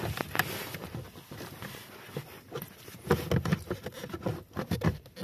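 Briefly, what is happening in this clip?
Irregular knocks, clicks and rustling as a car's plastic blower motor and fan housing are handled and fitted under the dashboard.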